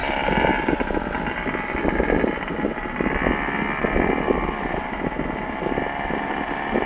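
A quad bike's engine running steadily with a high, even whine.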